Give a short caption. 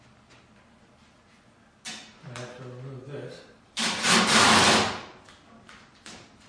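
Adhesive tape pulled off a roll.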